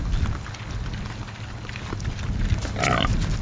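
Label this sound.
pig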